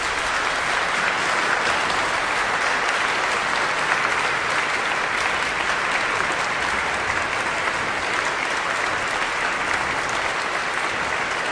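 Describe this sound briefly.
Audience applauding.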